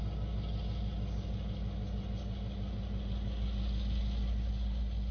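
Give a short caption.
A heavy engine idling: a steady, even low drone that holds throughout.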